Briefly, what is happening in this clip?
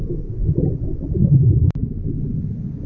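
Muffled, uneven low rumble of water moving around a camera filmed underwater, with almost nothing above the low range.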